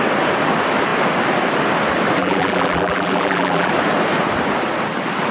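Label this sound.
river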